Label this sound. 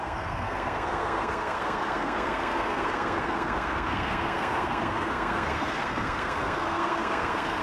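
aircraft engine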